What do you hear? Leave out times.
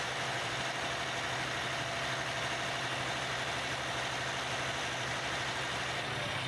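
Cummins ISX15 inline-six diesel in a Kenworth T660 idling steadily, with three brief dropouts where the steady hum changes in pitch.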